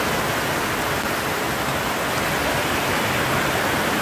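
Steady rain falling, an even hiss, with one faint click about a second in.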